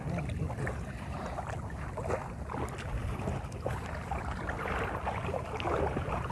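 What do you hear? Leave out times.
Water splashing and sloshing while a fishing net is worked, over a steady low rumble of wind on the microphone.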